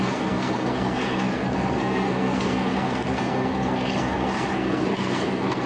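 Life Fitness stair-climber stepper worked hard at level 15, running with a steady hum and the clatter of its pedals.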